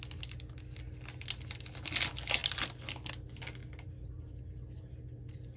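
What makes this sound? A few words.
foil wrapper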